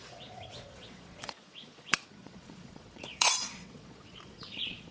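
A hen's egg is knocked against the rim of a steel bowl: two sharp taps about a second and a half and two seconds in, then a short crackle about three and a half seconds in as the shell breaks. Birds chirp faintly in the background.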